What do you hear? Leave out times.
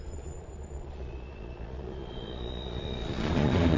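Running noise of a TER 2N NG double-deck electric multiple unit, heard from the driver's cab.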